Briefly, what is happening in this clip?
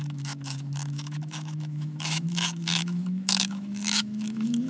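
Clicks and scrapes from plastic intake parts being handled: a rubber breather tube being worked into a plastic airbox lid.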